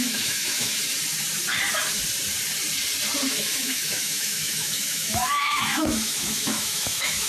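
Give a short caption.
Kitchen sink tap running steadily while a person drinks straight from it.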